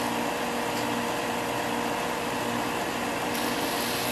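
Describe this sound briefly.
WEN 4×36-inch belt and 6-inch disc sander running steadily, with a wire-wrapped wooden knife handle pressed against the sanding disc. A hissing grind comes and goes several times as the work is pressed on, sanding through the wire wrap to the copper underneath.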